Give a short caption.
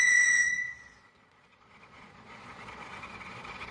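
Big Fireworks Jumbo Train fountain firework squealing: one loud whistling tone that slowly falls in pitch.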